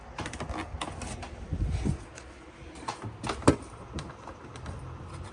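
Scattered clicks and light knocks from handling XLR cable connectors and a metal rack unit, the sharpest about three and a half seconds in.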